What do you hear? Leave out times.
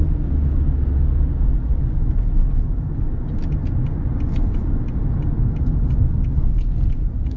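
Car driving on city streets: a steady low rumble of road and engine noise.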